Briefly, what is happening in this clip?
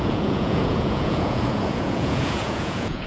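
Sea wave surging and breaking over shore rocks, with wind buffeting the microphone.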